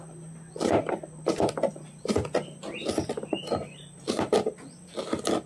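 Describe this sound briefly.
Kitchen knife slicing angled luffa (patola) into strips on a plastic cutting board.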